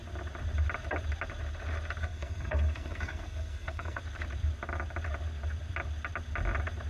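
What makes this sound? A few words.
off-road vehicle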